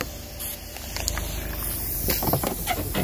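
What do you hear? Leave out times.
Car tyre rolling over a row of liquid-filled plastic syringes: a string of sharp plastic cracks and pops as the barrels break and squirt, over a steady hiss.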